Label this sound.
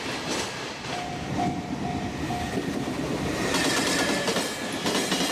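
freight train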